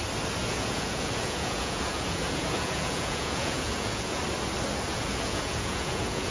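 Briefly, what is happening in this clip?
Davis Falls (Patale Chhango) in heavy flow: a loud, steady rush of falling water from a large waterfall.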